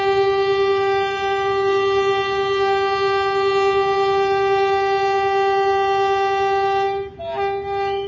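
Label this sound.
train horn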